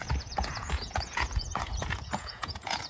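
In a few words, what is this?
horse hooves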